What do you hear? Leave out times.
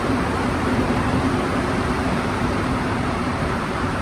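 Rubber-tyred Montreal Metro train pulling into the station and slowing to a stop at the platform.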